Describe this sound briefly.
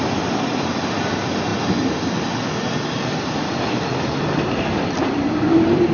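R62 subway train pulling out of an elevated station.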